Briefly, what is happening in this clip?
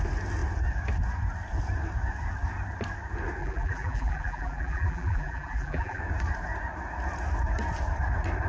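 A large flock of snow geese honking in a dense, continuous chorus.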